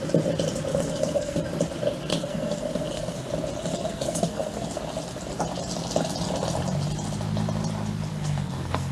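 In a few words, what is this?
pouring water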